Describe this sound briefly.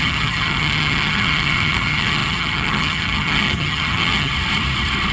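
Honda NC30 race motorcycle's V4 engine running at idle with throttle blips, among other race bikes' engines.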